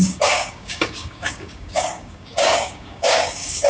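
Hands rolling a ball of stiff dough between the palms and pressing it flat: about half a dozen soft, short brushing strokes with quiet gaps between them.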